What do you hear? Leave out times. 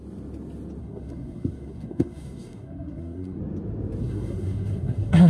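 Road and engine rumble inside a moving car's cabin.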